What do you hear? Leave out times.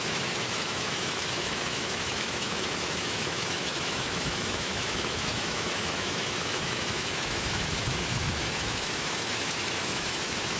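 Heavy hail mixed with rain falling steadily, pelting a gravel drive, a pickup truck and an aluminium boat.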